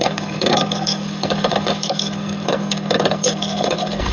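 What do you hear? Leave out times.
Frying in a square nonstick egg pan.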